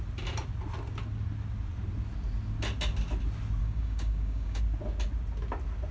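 A few faint, scattered clicks and taps, the sharpest about three seconds in, over a low steady hum.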